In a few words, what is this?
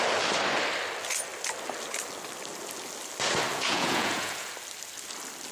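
gunshot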